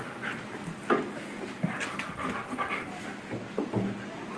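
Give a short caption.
A dog panting in quick, uneven breaths.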